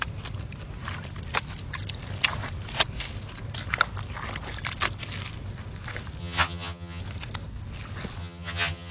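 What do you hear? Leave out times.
Wet mud squelching and slapping in irregular sharp splats as hands and feet work it around buried PVC pipes, over a steady low rumble.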